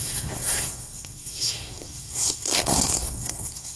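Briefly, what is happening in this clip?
Hook-and-loop (Velcro) strips on a travel cot's base board being pulled through and pressed into place.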